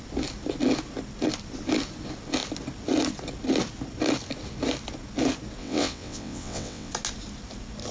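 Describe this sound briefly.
Ice dusted with matcha powder being bitten and chewed.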